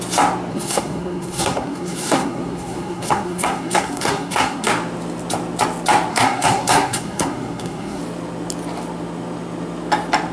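Chef's knife chopping peeled apple on a plastic cutting board: a run of knocks of the blade on the board, coming faster from about two and a half seconds in, stopping about seven seconds in, with two more light knocks near the end.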